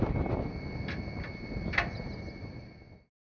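Steel access door at the base of a wind turbine tower being unlatched and opened, with two sharp metallic clicks over a steady low rumble. The sound fades out near the end.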